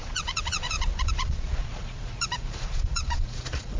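Dog whining in short, high-pitched squeals: a quick run of about eight about half a second in, then two more pairs later, as it waits excitedly for a treat.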